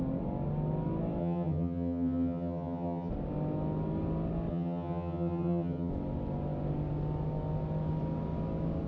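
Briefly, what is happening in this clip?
High-performance car engine at full throttle, heard from inside the cabin.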